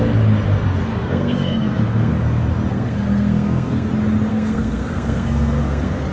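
A motor vehicle's engine running, a low steady hum that eases off slightly toward the end, with a short high beep about a second in.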